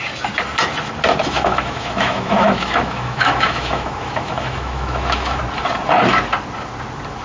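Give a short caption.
Small plastic clicks, rustles and scrapes of black nylon cable ties being handled and threaded around a radiator core support to hold the A/C condenser in place.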